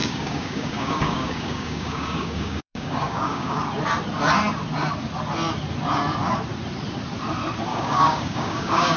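Poultry calling: many short repeated calls in a row, with a brief dropout just under two and a half seconds in.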